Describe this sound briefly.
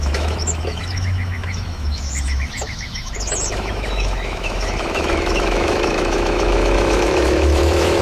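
Outdoor ambience: birds chirping over a low rumble.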